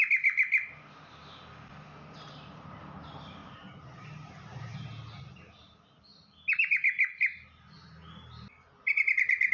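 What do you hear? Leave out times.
Yellow-vented bulbul calling.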